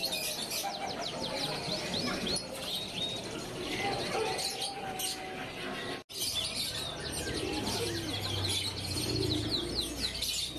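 Several caged domestic canaries singing, with rapid trills and quick repeated chirps. These are birds in full singing form.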